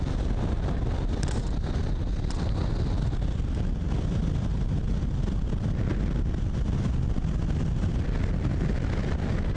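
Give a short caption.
Wind buffeting the microphone of a camera mounted on the outside of a moving car, a steady rumbling rush with the car's road and engine noise underneath.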